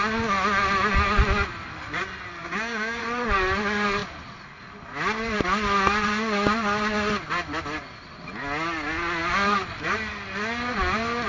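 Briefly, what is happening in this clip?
Motocross bike engine heard from an onboard camera, revving hard and falling away over and over as the throttle is opened and shut around a dirt track. The pitch climbs on each acceleration and drops off sharply several times in between.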